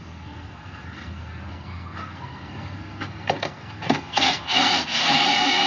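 Cordless drill driving a slide-on camper's jack leg to raise or lower the camper. It gives a few short blips about three to four and a half seconds in, then runs steadily with a whine.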